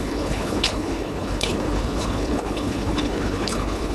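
Close-up eating sounds: wet chewing with irregular mouth smacks and clicks, the sharpest about half a second in, over a steady low hum.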